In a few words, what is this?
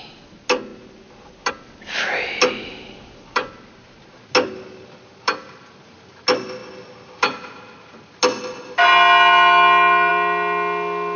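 clock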